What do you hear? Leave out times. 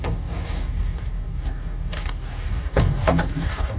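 Knocks and short creaks inside an old truck's cab, over a steady low rumble.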